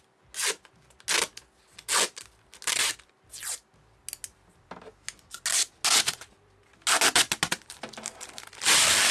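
Protective plastic film being peeled off a new plastic door panel. It starts with a series of short rubbing scrapes, about one every three-quarters of a second, then crackles quickly, and near the end comes a long loud rip as the film pulls away from the sheet.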